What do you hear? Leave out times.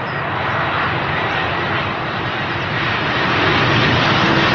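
Jet airliner engines running steadily.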